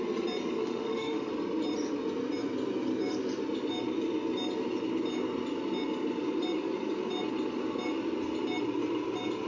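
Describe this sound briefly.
Radio-controlled Mercedes-Benz truck model running with a sound module's diesel engine sound.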